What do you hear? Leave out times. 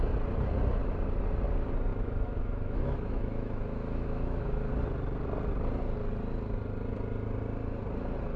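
BMW G310GS single-cylinder motorcycle engine running steadily under way on a dirt track, with a continuous low rumble.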